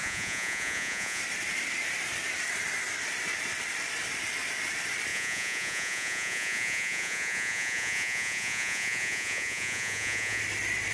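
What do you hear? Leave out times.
High-pressure spray wand at a self-serve car wash blasting water, a steady loud hiss as the jet hits the car and the ground.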